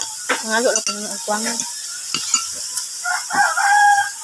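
Metal spoon and fork clinking and scraping against a plate while eating, with several sharp clicks.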